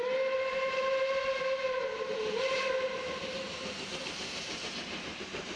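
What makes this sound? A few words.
steam locomotive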